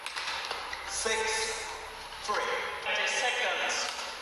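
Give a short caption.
Badminton doubles rallies: rackets strike the shuttlecock in a string of sharp hits, with voices and shouts around the court.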